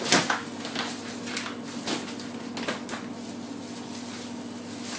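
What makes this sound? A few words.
plastic bag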